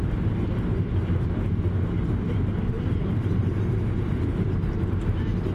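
Steady road and engine noise of a moving car, heard from inside the cabin, heavy in the low end.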